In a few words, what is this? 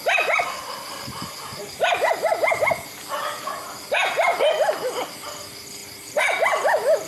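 dog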